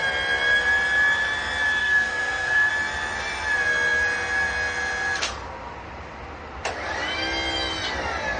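Freshly timed Mercury two-stroke outboard engine revving high and steady, then dropping suddenly about five and a half seconds in, followed by a quick rev that rises and falls in pitch before settling steady again.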